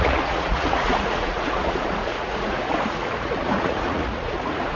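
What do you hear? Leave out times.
Shallow river water rushing and splashing around a person wading across it on foot.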